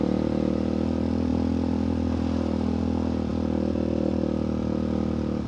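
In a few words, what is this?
engine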